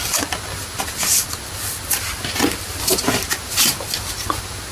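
Pokémon trading cards being handled and set down: faint, scattered short rustles and taps of card stock.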